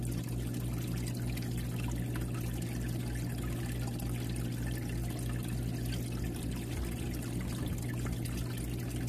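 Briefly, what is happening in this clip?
Aquarium water trickling and splashing into the tank from the filter outflow, with a steady low hum underneath.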